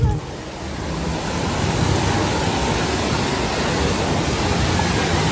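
Wave pool surf: a steady rush of artificial waves breaking and washing up the sand, mixed with the volcano's waterfalls. It swells in over the first second or so.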